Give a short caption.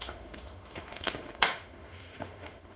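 Eating at a table: spoons clinking and scraping on plates of macaroni, chewing, and several short, sharp crunches as crisp pani puri shells are bitten.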